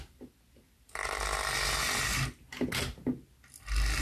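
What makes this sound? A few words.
model locomotive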